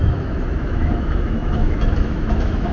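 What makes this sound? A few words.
tram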